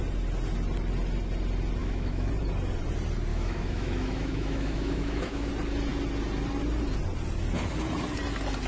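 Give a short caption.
Road and engine noise inside a moving car's cabin: a steady low rumble with a droning hum that slowly wavers in pitch.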